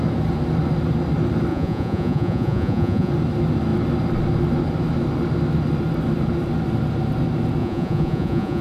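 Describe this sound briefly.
A steady machine hum with several held tones, unchanging in level throughout.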